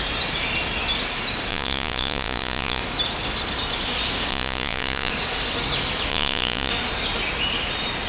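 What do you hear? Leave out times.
Outdoor forest ambience.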